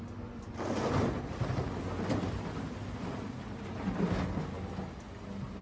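A steady low rumble with a loud rushing noise over it, swelling about a second in and again twice more, then cutting off suddenly just before the end.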